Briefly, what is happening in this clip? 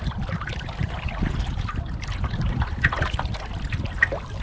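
Water splashing and trickling irregularly around a moving canoe, over a steady low rumble of wind on the microphone.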